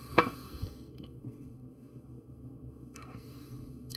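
Glass beer mug set down on a table: one sharp knock about half a second in, then only faint small sounds.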